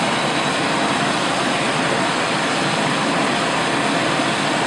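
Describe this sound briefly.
F-35 fighter's Pratt & Whitney F135 turbofan running steadily on the ground.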